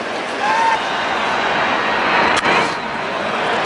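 Steady ballpark crowd noise, with a single sharp smack about two and a half seconds in as a pitch reaches home plate.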